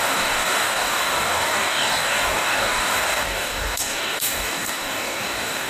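A shallow stream rippling over stones, then two sharp snaps of dry twigs about half a second apart.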